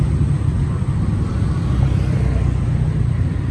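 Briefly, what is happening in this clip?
City street traffic.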